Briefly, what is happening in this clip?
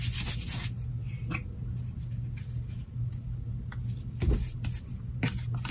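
Paper being handled on a cutting mat.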